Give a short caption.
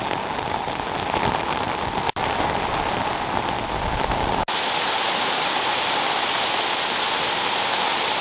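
Heavy rain pouring steadily, its tone changing abruptly several times.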